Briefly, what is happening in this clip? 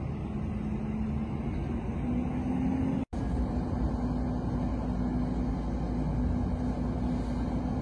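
A fire engine's motor running with a steady hum over a constant rushing hiss while a burning minivan is hosed down.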